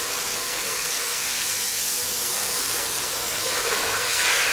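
Steady hiss of workshop background noise, briefly louder near the end.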